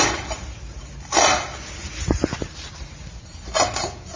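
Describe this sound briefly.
Porcelain stoneware floor tiles being handled and turned over.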